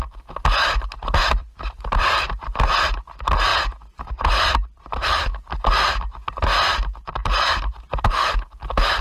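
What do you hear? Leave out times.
A stiff-bristled yard broom sweeping a tarmac driveway.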